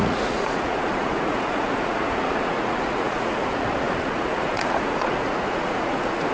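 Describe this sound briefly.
Steady hiss of rain.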